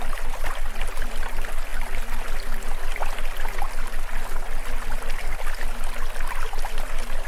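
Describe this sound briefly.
Steady rushing noise like a flowing stream, over a steady low hum.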